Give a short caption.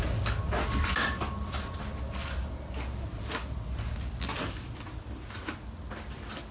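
Soft irregular clicks and steps of someone walking through rooms with a phone in hand.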